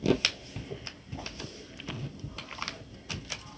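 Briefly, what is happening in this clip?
A sheet of white paper being folded and creased by hand on a wooden table: irregular rustling and crinkling, with scattered sharp taps and clicks as the folds are pressed down.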